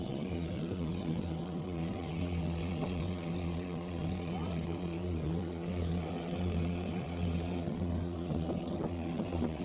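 Outrigger fishing boat's engine running steadily under way, with water rushing along the hull.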